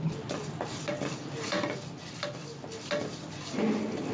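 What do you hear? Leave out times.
Urad dal in hot oil in a non-stick pan.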